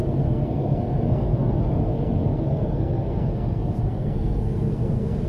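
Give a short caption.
Steady low rumble of engine and road noise inside a Kia car's cabin while it drives at motorway speed.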